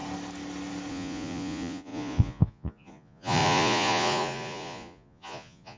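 A small electric motor or blower whirring in two bursts, the first about two seconds long with a steady low hum and the second under two seconds, with a couple of sharp clicks between them.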